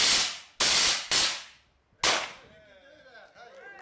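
Small 5-pound hydrogen-oxygen rocket thruster firing: a loud steady firing cuts off about half a second in and dies away, then three short, sharp pulse firings follow, the last about two seconds in.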